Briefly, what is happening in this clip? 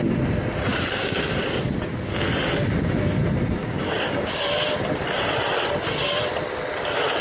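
Heavy forestry machinery.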